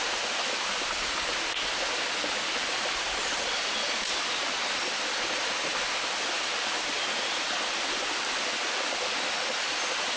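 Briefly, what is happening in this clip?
Steady rush of flowing water from a nearby waterfall. A few sharp knocks stand out from the bamboo work.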